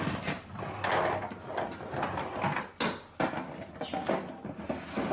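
Plastic toy cars and pieces of a plastic toy racetrack clattering and knocking as they are handled, with a few sharp knocks, the loudest about two and a half seconds in.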